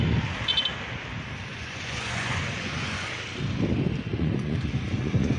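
Street traffic with wind buffeting the microphone in gusts, and a short horn beep about a second in.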